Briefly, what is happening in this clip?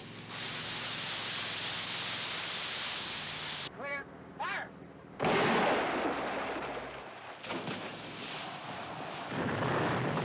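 Action soundtrack: a steady rush of water spray and engine as the car skims the sea.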